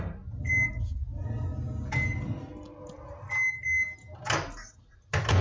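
Microwave oven door shutting with a knock, then the oven's control panel beeping several times: single short beeps about a second and two seconds in, and a longer run of beeps a little later, over a low hum. Near the end the door latch knocks twice as the door is worked by its handle.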